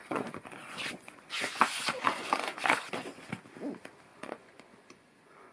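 A page of a paperback picture book being turned by hand: the paper rustles and crinkles with a run of small clicks, dying away about four seconds in.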